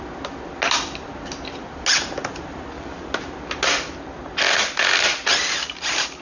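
A few sharp metal clicks, then short trigger bursts from a cordless DeWalt 20V impact driver on a belt-drive pulley bolt, loudest about four and a half seconds in, with more short bursts near the end.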